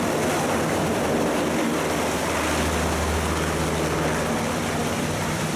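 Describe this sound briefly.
US Coast Guard MH-60T Jayhawk helicopter's rotors and turbine engines, loud and steady as it lifts off, climbs away and passes overhead.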